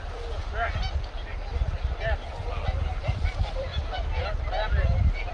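A flock of geese honking over and over, many overlapping calls, with wind rumbling on the microphone.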